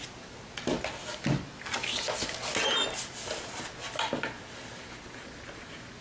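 Plastic paper trimmer being set down on a cutting mat and a card slid into place against its guide: several sharp knocks and clatters of hard plastic over the first four and a half seconds, with softer paper handling between them.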